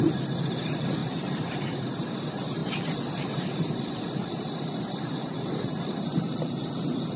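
Night insects chirring in a steady, high, unbroken tone. Just before the end comes the dull boom of fireworks that are out of sight.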